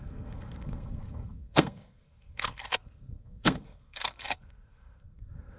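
Two shotgun shots about two seconds apart, each followed by a pair of lighter sharp cracks, fired on a long shot at flushing upland birds that misses. Wind buffets the microphone before the first shot.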